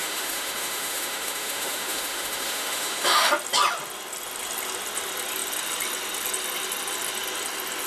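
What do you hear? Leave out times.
Crane Galaxy toilet tank flushing.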